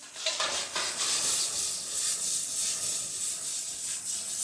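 Beef sizzling in a steel wok over a strong gas burner. About half a second in, the sizzle jumps to a loud hiss with scraping strokes as the wok is tossed, and flames flare up out of the pan.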